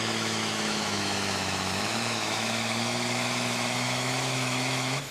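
Diesel engine of a John Deere farm tractor running hard at a steady pitch while it pulls a weight-transfer sled. Near the end the engine note drops away suddenly and a high whistle falls in pitch.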